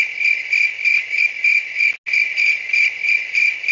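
Crickets chirping: a steady, high, even train of short chirps, about five a second, with a brief break about two seconds in.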